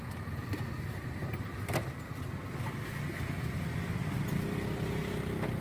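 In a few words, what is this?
vehicle rumble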